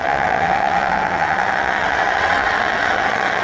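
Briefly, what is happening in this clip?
An RC Tatra 130 model truck's sound unit plays a simulated air-cooled diesel V8 through the model's speaker, with howling cooling fans.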